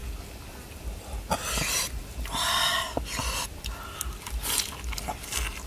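Several short, breathy hisses of breath a second or so apart, with a few small clicks in between.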